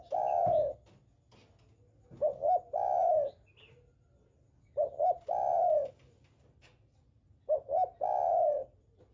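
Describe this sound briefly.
Spotted dove cooing.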